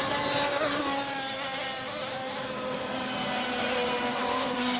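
Several petrol-engined RC racing boats with 26–35cc two-stroke engines running flat out together, a high, buzzing mix of engine notes whose pitches drift up and down as the boats pass round the course.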